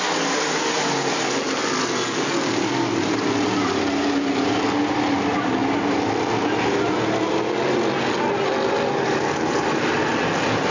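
A pack of semi-late model race cars running hard around the oval, their V8 engines at high revs and rising and falling in pitch as the cars go round.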